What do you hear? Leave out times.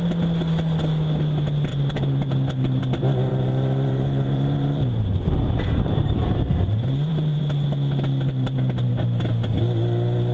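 Legends race car's Yamaha motorcycle engine, heard from inside the cockpit on track. It revs up through the gears.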